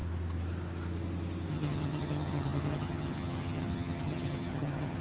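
An engine idling steadily: an even low hum with overtones.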